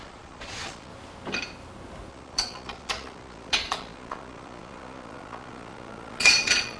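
Metal tools and tooling clinking and clanking on a milling machine while the setup is changed over from the cutter to a drill bit: scattered sharp clinks, with the loudest, ringing cluster about six and a half seconds in.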